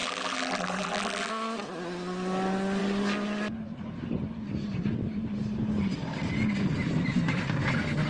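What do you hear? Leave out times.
Škoda Fabia rally car's turbocharged 1.6-litre four-cylinder engine revving hard through the gears, its pitch climbing and dropping sharply at each shift, over several passes separated by cuts. In the loudest middle passes a dense hiss of gravel and dirt spraying from the tyres rides over the engine.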